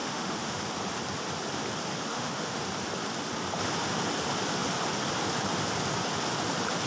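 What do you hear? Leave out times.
Steady rush of a rocky stream pouring over a small cascade of boulders.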